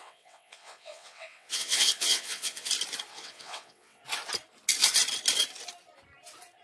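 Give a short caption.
Loose Lego bricks clattering and rattling as a hand rummages through a plastic bin of pieces, in three stretches of dense clicking.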